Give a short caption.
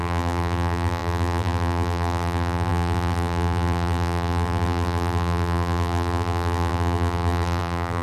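Tractor engine running steadily with a low hum.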